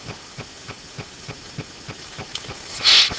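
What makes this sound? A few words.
stylus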